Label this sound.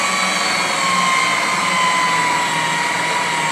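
rotary polisher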